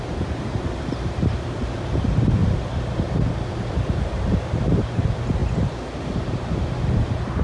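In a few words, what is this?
wind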